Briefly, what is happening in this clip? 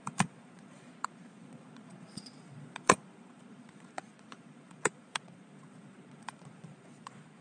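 Computer keyboard typing: about fifteen separate faint key clicks at an uneven pace over near silence.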